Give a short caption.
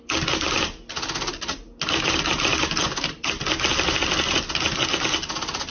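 1980 IBM Selectric III electric typewriter typing rapidly: its golf-ball typing element strikes the cardstock in fast runs of keystrokes, broken by a few short pauses. A steady motor hum shows through in the pauses.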